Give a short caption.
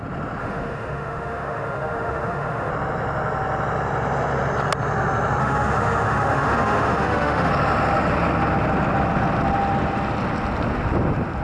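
Big farm tractors hauling heavy grain trailers along a paved road.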